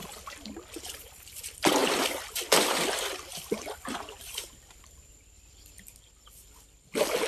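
Water splashing and trickling off a cast net full of fish as it is handled, with louder bursts about one and a half seconds in and again near the end.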